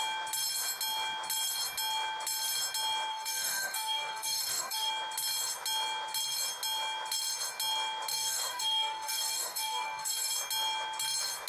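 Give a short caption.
Classic bell of an AŽD 71 level-crossing warning signal ringing in a quick, even pulse, sounding the warning that a train is due.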